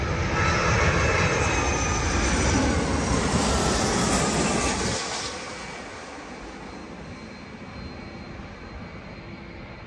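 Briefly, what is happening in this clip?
Jet airliner flying over.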